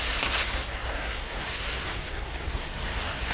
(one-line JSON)
{"title": "path of seasons, vineyard, piramida - walk through overgrown footpath with unfolded scroll book", "date": "2014-06-01 18:46:00", "description": "long strips of paper over high grass ... and, unfortunately, broken snail", "latitude": "46.57", "longitude": "15.65", "altitude": "330", "timezone": "Europe/Ljubljana"}